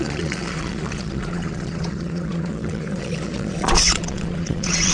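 Garmin Force electric trolling motor running with a steady hum, with one loud sudden thump about three and a half seconds in and a short hiss after it.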